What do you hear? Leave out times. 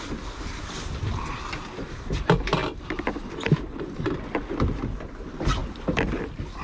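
Wind on the microphone and sea water slapping against a small boat's hull, with scattered sharp knocks and clatters from handling tackle in the boat.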